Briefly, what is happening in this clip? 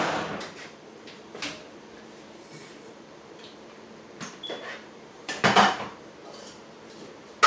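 Countertop blender running steadily, blending masa with water.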